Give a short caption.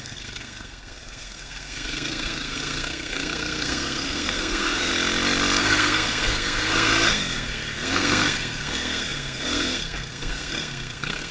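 Dirt bike engine heard close up from a helmet-mounted camera, revving up and down with the throttle.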